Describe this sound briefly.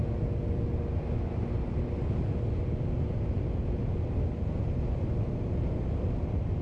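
Kawasaki GTR1400's 1,352 cc inline-four engine running steadily under way on the open road, mixed with a steady rush of wind and road noise on the bike-mounted microphone.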